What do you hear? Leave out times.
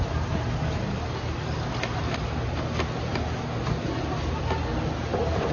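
Wet squelching of noodles being tossed by gloved hands in spicy sauce in a large stainless-steel bowl, with a few faint clicks against the bowl, over a steady background hum.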